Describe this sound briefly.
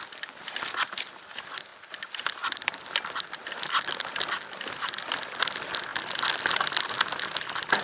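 Haro Extreme X2 mountain bike ridden fast over a rough, leaf-covered dirt trail: a continuous clattering rattle of the bike and tyres with many sharp knocks.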